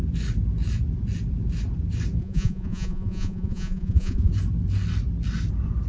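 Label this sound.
safety razor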